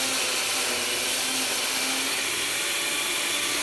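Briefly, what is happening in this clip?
Countertop blender motor running steadily, blending a thick mix of frozen pineapple, vanilla ice cream and pineapple juice.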